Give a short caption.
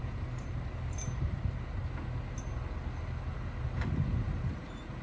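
Diesel engines of a Kobelco SK200 excavator and a loaded dump truck running at idle, a steady low drone.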